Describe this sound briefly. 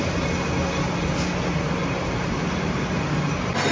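Metalworking machinery running with a continuous mechanical clatter.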